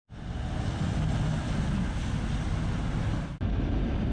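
Volvo EWR150E wheeled excavator running at work: a steady hiss with a low engine hum underneath. It drops out briefly just after the start and changes abruptly at a cut about three and a half seconds in.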